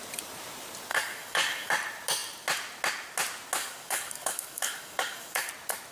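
Wooden baton knocking on the spine of a Habilis Bushtool knife, driving the blade down through a small upright stick to split it. About sixteen sharp knocks start just over half a second in and come at a steady pace of about two and a half a second.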